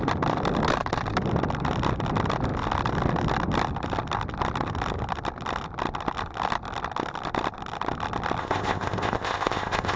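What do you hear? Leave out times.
Noise of a bicycle in motion: steady wind and tyre noise with dense rattling clicks throughout, loud and unbroken.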